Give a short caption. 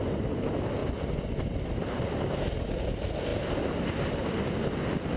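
ATV engine running steadily as the machine drives along, mixed with a dense rumble of wind on the microphone.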